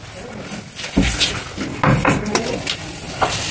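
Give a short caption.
Wooden window sash being handled and set into a window opening, giving a handful of sharp wooden knocks and clatters.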